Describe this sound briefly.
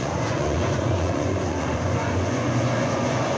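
Dirt late model race cars running laps on a dirt oval, their V8 engines loud and continuous, the engine note rising and falling as cars pass.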